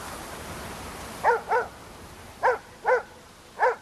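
A dog barks five times, in two quick pairs and then once more, each bark short and pitched. A soft rushing hiss fills the first second and a half.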